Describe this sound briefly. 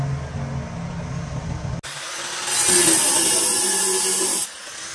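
Handheld angle grinder cutting a marble tile.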